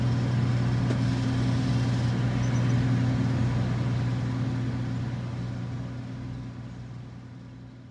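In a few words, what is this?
engine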